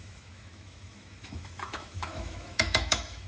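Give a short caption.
Cooked penne tipped into a stone-coated frying pan of thick tomato sauce and stirred with a metal spoon: irregular scrapes and clinks of the spoon against the pan.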